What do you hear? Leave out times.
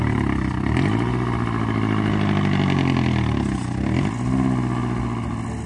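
Engine of a small cab-over pickup truck driving slowly over rough field ground.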